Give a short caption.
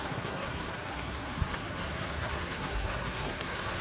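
Muddy water running steadily through a freshly unclogged culvert and down a shallow ditch, the drainage flowing again.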